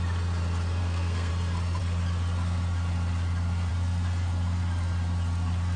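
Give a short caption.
John Deere 7700 tractor's six-cylinder diesel engine running steadily under load while pulling a seven-furrow reversible plough, a constant low drone.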